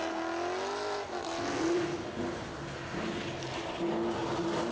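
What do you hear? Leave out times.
Holden VE Commodore V8 rally car engine revving hard, its pitch climbing and dropping again and again as it accelerates, shifts gear and lifts for corners.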